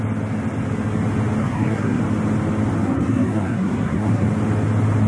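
Steady cabin drone of a Beechcraft King Air's twin turboprop engines and propellers in flight: a constant low hum over an even rushing noise.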